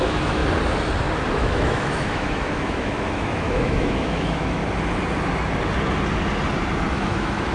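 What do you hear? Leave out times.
Transit buses running at a bus loading area, their diesel engines droning steadily.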